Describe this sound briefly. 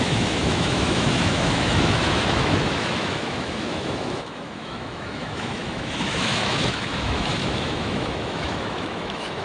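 Sea surf washing in over shallow sand.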